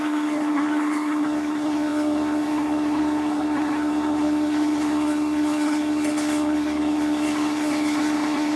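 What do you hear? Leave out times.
A steady humming drone held on one pitch.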